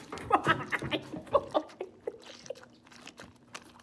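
Wet crunching and chewing as a whole pickle is bitten and eaten in big, fast mouthfuls, with short bursts of stifled laughter about half a second in.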